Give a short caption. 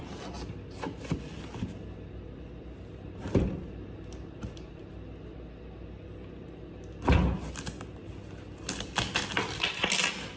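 Cardboard product box being handled and its seal cut with a small knife: scattered knocks, taps and scrapes.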